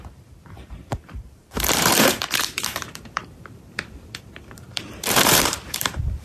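Plastic instant-ramen packets crinkling as they are handled. The crinkling comes in two bursts, about one and a half seconds in and again about four and a half seconds in, with small clicks and rustles between.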